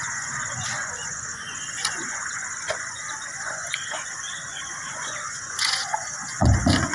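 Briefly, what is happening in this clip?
Scattered knocks and clicks of plastic water pipes and fittings being handled and fitted together.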